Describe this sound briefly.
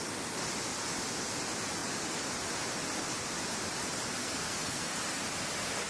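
Stewart Falls pouring down a rock cliff close by: a steady, unbroken rush of falling water.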